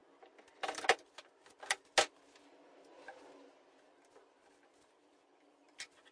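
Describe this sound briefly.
Hands handling a glued wooden frame corner.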